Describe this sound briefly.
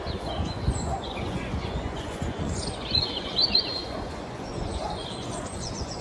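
Wind buffeting the microphone in an uneven low rumble, with small birds chirping and singing in short phrases throughout.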